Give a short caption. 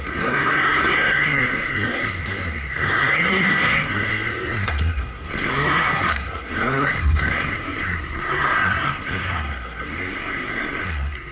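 Yamaha RS Rage snowmobile's four-stroke three-cylinder engine revving up and down again and again as it is ridden hard over rough snow.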